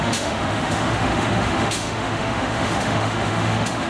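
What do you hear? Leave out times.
Heavy diesel engine running steadily at a low hum.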